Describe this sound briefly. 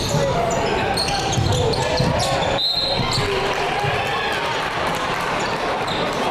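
Live basketball game in a gym: a steady murmur of crowd voices, with a basketball bouncing on the hardwood floor over and over.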